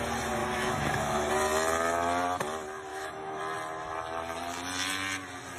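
MotoGP racing motorcycle accelerating hard past and away, its engine note climbing in pitch, breaking off sharply on an upshift about two seconds in, then climbing again to another shift near the end.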